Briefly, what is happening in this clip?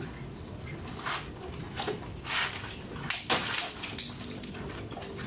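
Water scooped from a bucket with a plastic dipper and splashed over a scooter, irregular splashes and sloshes over a steady background hiss.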